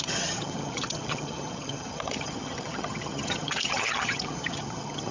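Lake water sloshing and trickling around a snorkeler moving in the shallows, with a few small splashes and knocks, the most noticeable about four seconds in.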